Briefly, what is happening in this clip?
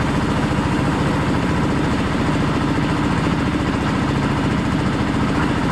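Concrete mixer's 10 HP diesel engine running steadily at an even speed, with a few faint clicks over it.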